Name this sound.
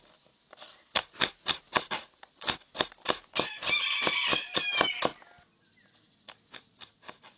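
knife chopping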